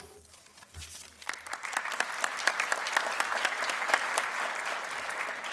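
Audience applauding, the clapping swelling about a second in, holding steady, then starting to thin out near the end.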